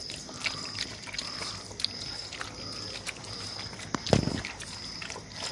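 Stray dogs and puppies eating rice off newspaper: steady wet chewing and lapping clicks, with a brief low grunt from one of the dogs about four seconds in and another near the end.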